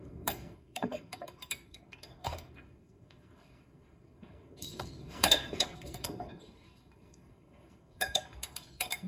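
Scattered light clinks and taps of a utensil against ceramic dishes and a plate while taco toppings are served. They come in three bursts, the loudest about five seconds in, with quiet gaps between.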